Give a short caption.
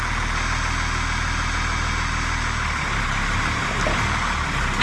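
Cummins 6BT diesel engine of an old Oshkosh plow truck running as the truck creeps forward.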